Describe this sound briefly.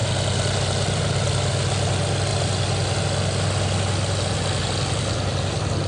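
GE diesel-electric locomotive (SRT GEK class) under heavy throttle, pulling a passenger train away, a loud, steady, deep engine drone.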